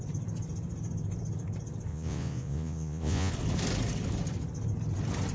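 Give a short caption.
Engine and tyre noise heard from inside the cabin of a vehicle driving slowly on a rough, cracked road: a steady low drone.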